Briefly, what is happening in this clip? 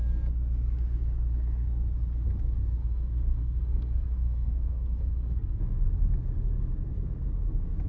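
Steady low engine hum running evenly.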